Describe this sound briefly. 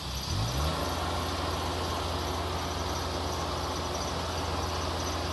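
Kubota rice combine harvester's diesel engine running as the tracked machine crawls down a steep bank.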